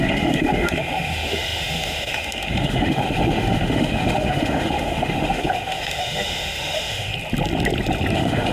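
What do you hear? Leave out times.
Scuba diver's regulator breathing heard underwater.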